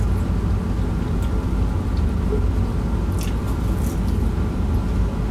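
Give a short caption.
A person chewing fried food with the mouth closed, with a few faint crisp mouth sounds, over a steady low hum.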